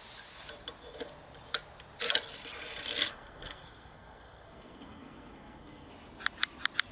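Sharp plastic-and-metal clicks and rattles as a bicycle brake lever and a motorcycle-type twist throttle are handled on the handlebar. Scattered clicks come in the first half, with the loudest cluster about two and a half seconds in, and a quick run of four clicks near the end.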